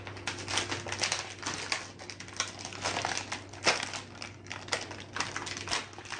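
Plastic candy wrappers crinkling irregularly as hands handle them and pull a bag's top apart.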